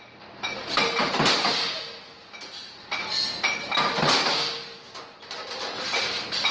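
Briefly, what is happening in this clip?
Sheet steel being punched on a mechanical flywheel punch press.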